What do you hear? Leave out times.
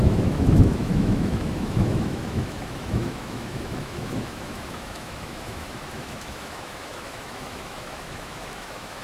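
Heavy rain falling steadily with thunder.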